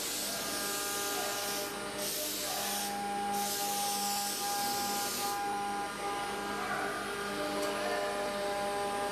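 CNC router's 9 kW spindle running with a steady whine while its bit cuts a curved surface into a wooden block. A loud hiss of cutting drops out briefly twice and stops about five seconds in, leaving the spindle whine.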